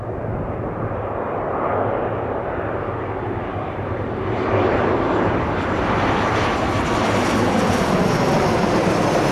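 Boeing 737 jetliner on final approach with gear down, its jet engines growing steadily louder as it comes in low overhead. About halfway through the sound steps up and a faint high whine joins it.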